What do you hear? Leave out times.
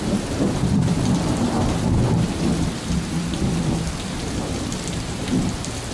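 Thunderstorm.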